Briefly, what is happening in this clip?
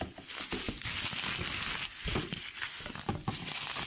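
Clear plastic packaging crinkling and crackling as it is handled and pulled off an unboxed tool, in a steady run of sharp crackles.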